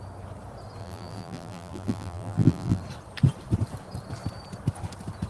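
Hoofbeats of a ridden horse on sand arena footing: dull, irregular thuds that grow louder about two seconds in as the horse comes close.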